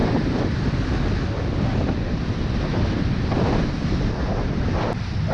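Wind buffeting the microphone over the rush of the bow wave and spray along the hull of a Hallberg-Rassy 44 sailing yacht heeled under sail, with a few louder splashes in the second half.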